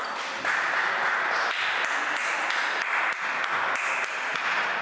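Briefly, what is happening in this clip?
Table tennis balls clicking off rubber bats and bouncing on the table during rallies, sharp pings at irregular intervals.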